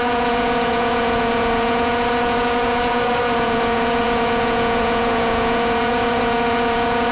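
Multirotor drone's electric motors and propellers heard through its own onboard camera while it hovers: a loud, steady buzzing whine that holds one pitch, wavering slightly about halfway through.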